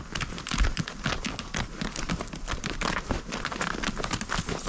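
A horse walking on a stony gravel track: its hooves clop and knock on the loose rocks in an uneven run of sharp clicks, several a second, with stones crunching underfoot.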